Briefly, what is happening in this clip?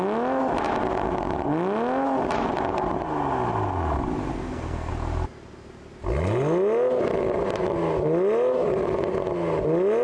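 Toyota GR Supra's 3.0-litre B58 turbocharged inline-six revved in quick repeated blips through an Fi Exhaust valvetronic catback with the exhaust valves open. The pitch rises and falls with each blip, over a few takes joined by short cuts.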